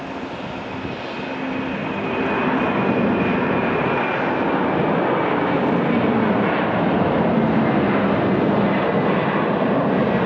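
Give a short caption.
Boeing 747-400 freighter's four turbofan engines at takeoff thrust as it lifts off and climbs out.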